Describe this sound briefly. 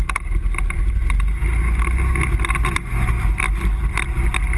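An ATV's engine running steadily under way, heard from a camera mounted on the machine, with a constant low rumble and a few brief dips in level.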